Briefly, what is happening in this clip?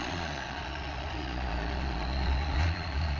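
Trial truck's engine working under load as it climbs through deep sand.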